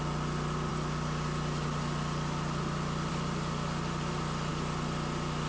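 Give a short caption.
Stand-on commercial mower's engine running steadily as the mower is driven across the lawn, a loud, even hum with no change in pitch.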